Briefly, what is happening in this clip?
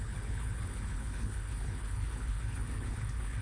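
Diesel-electric locomotive heard from inside its cab while the train is moving: a loud, steady low engine rumble mixed with running noise.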